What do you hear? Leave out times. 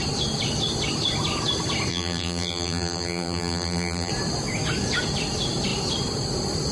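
Steady high-pitched drone of insects.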